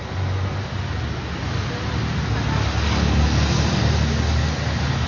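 Road traffic rumble with a low engine hum, swelling as a vehicle passes about three seconds in.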